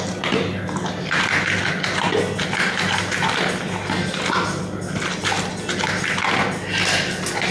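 Dog eating dry kibble from a plate, a run of short, irregular crunches and clicks, loudest about six seconds in.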